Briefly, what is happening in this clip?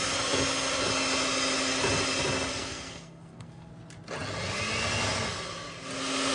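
Electric hand mixer running with its beaters in a thick cream cheese and butter frosting.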